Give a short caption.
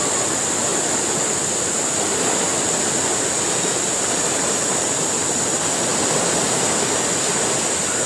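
Swift, shallow forest river rushing over rocks in a steady, even rush of water.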